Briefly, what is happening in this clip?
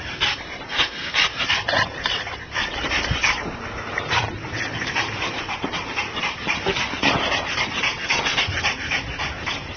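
A Pomeranian whimpering and fussing, among a quick, irregular run of short clicking sounds.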